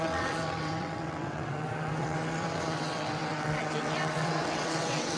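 Several junior racing karts' small two-stroke engines running together as the karts pull off the grid on a rolling start, a steady blend of overlapping engine tones.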